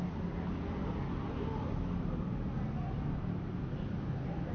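Street traffic noise: car engines running as cars drive slowly past close by, a steady low rumble.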